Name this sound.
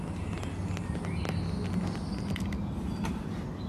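clicks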